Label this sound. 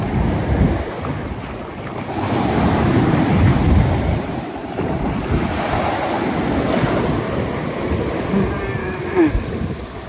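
ocean waves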